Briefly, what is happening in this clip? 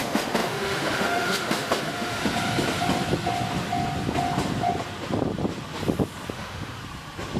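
JR Kyushu 817 series two-car electric train passing over a level crossing, its wheels clicking over the rail joints.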